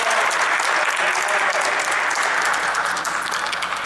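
Applause from the members of a large chamber, a dense patter of many hands clapping that thins out near the end.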